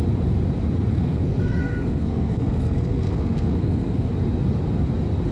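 Steady low rumble of an Airbus A320neo's cabin on approach to landing, engine and airflow noise heard from a window seat over the wing. A brief faint high squeak comes about one and a half seconds in.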